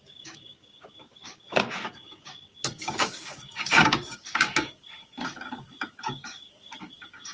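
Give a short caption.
Screwdriver work on a metal inverter case: screws being turned and tools knocking. There are scattered knocks.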